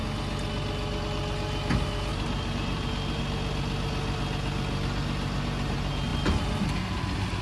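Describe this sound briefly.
Rollback tow truck's engine running steadily, with a few sharp metallic clanks while the car is tied down and the bed is tilted back level.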